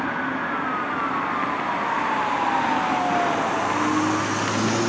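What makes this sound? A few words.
siren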